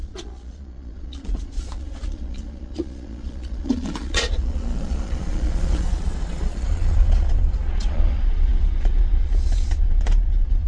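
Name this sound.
truck engine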